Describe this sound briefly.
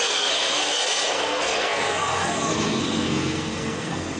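Makita miter saw running and cutting through a U-channel.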